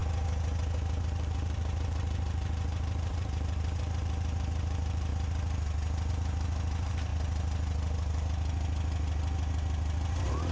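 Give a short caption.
Air-cooled VW flat-four engine idling steadily at operating temperature while its ignition timing is checked with a timing light.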